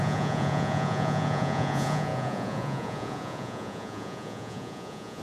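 Douglas TBL600 towbarless aircraft tractor's diesel engine running with a steady hum. There is a short hiss about one and a half seconds in, and soon after the engine note drops away and the sound grows quieter.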